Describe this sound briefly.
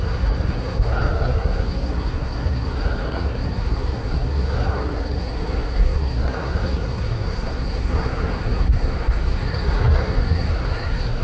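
Field insects chirring in a continuous high buzz.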